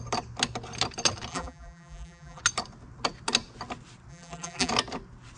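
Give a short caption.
Irregular metallic clicks and clinks, many in quick runs, from hand tools working at a Cat 247 skid steer's track undercarriage as the track is being tightened.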